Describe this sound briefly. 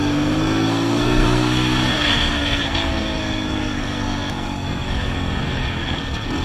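Kawasaki KLX125's single-cylinder four-stroke engine accelerating through the gears, its pitch climbing and dropping back with each upshift.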